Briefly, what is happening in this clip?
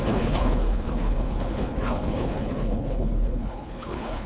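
Off-road vehicle driving over a trail.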